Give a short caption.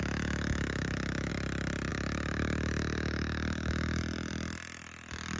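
ATV engine running at high revs as its tyres spin in deep mud, the machine stuck.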